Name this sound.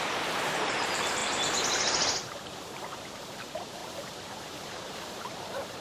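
ambience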